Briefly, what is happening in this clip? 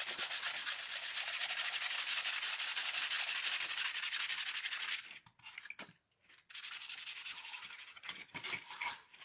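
Sandpaper rubbed by hand over the old wood of a lantern frame: steady scratchy strokes, broken by a few short pauses.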